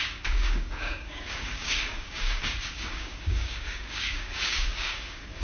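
A person doing kicks from the floor on an exercise mat: short breaths and rustling of movement, with a few dull thumps of the body and feet on the mat, the loudest near the end.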